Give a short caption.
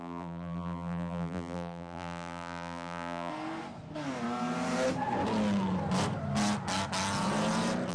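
Two drift cars running in tandem, their engines revving hard with the pitch swinging up and down with the throttle, over tire squeal.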